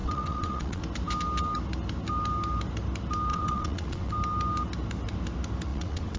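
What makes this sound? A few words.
backup alarm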